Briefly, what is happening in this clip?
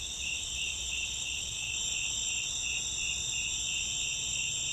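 Crickets chirping.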